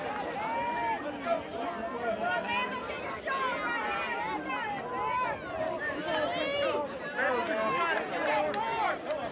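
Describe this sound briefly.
Spectators chattering: many voices talking at once and overlapping.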